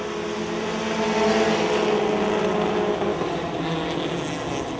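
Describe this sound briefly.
A pack of Dirt Devil class race cars running on a dirt oval, many engines at once.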